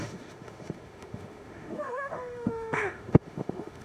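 A child's high, drawn-out call about two seconds in, wavering at first and then held, among scattered light knocks and clicks, with one sharp knock near the end.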